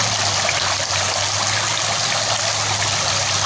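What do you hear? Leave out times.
Steady rush of running water, with a low hum that comes and goes beneath it.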